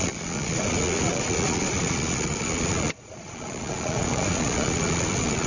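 Steady outdoor night noise: a loud low rumble under a constant high insect trill. About two and a half seconds in there is a click, after which the sound drops sharply and builds back up over a second.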